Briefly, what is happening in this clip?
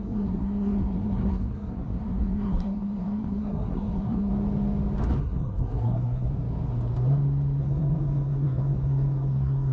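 Porsche 911 Carrera S flat-six with the factory sport exhaust droning steadily while cruising on an expressway.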